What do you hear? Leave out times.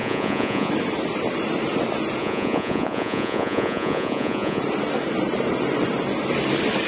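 Steady road and engine noise of a moving vehicle, with wind buffeting the microphone.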